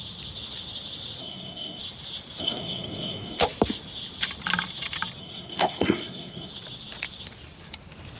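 Two Diamond compound bows shot one after the other, about two seconds apart: each shot is a sharp snap of the release followed a fraction of a second later by the arrow striking the target, the second shot the louder. A steady high buzz runs underneath and stops near the end.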